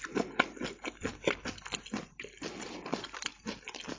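Close-miked chewing: a quick, irregular run of small crunches and clicks as a mouthful of food is chewed.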